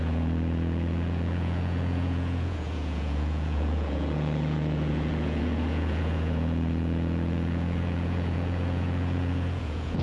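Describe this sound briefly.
Diesel engine of a semi truck pulling a loaded flatbed, rising in pitch as it accelerates.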